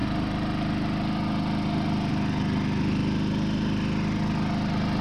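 Predator 3500 inverter generator's single-cylinder engine running steadily at its low eco-throttle idle, a constant even-pitched hum that grows a little louder near the end.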